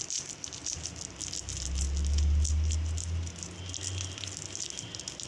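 Wet squelching and patting of hands rolling spiced chicken mince into kofta balls: many quick, small sticky clicks. A low rumble swells up about a second in and fades away after a few seconds.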